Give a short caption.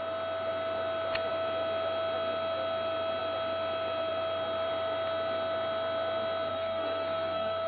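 A steady electrical hum at one fixed pitch.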